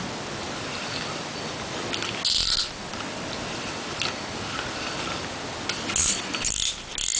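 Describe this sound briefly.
Abu Garcia six-bearing spinning reel being worked by hand: the rotor spins with faint ticking.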